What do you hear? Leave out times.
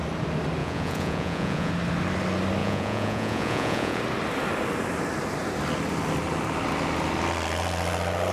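Large diesel farm tractors drive past one after another, their engines working hard.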